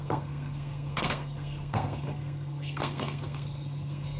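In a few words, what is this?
kitchenware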